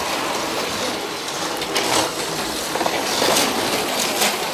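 Motorised Lego trains running on plastic track: a steady rattling hiss of wheels and motor, with a few louder clicks about two, three and a half and four seconds in.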